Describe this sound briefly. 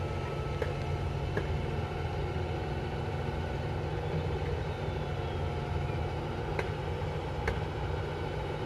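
Mobile crane's diesel engine running steadily at idle.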